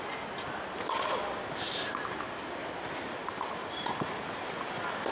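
Scattered sharp knocks of a tennis ball on a hard court, the loudest about a second in and several lighter ones later, over a quiet outdoor background.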